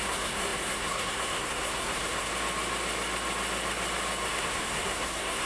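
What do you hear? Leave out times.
Band sawmill running steadily: continuous machine noise with a constant hum that does not change or break.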